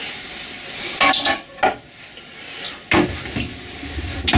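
Sharp metallic clinks and knocks, about five spread irregularly, from the carriage of a Colchester lathe being worked along the bed to try out newly fitted felt bed wipers. A low hum comes in about three seconds in.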